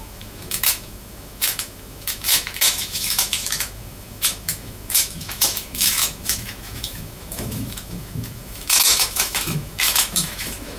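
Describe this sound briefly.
Dry onion skin crackling and tearing as a brown onion is peeled with a small kitchen knife, in irregular short bursts, with a few light knife clicks on a plastic cutting board.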